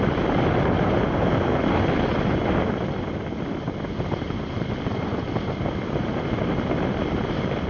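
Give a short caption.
Airflow buffeting the action camera's microphone during a paraglider flight: a loud, steady rush of wind noise that swells and eases in gusts.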